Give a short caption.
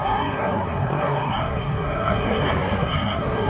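Learjet 60 business jet's twin turbofan engines on landing approach.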